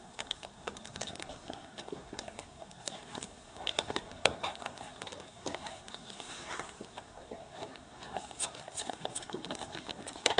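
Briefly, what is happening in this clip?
Silicone spatula stirring thickening custard cream in a saucepan over low heat: soft scraping with a stream of wet, sticky clicks and pops from the thick cream.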